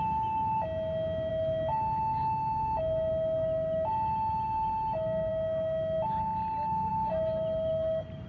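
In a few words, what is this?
level crossing alarm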